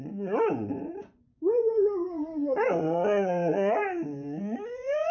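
Goldendoodle whining and howling in a long, wavering complaint, with a short break about a second in and the pitch climbing near the end.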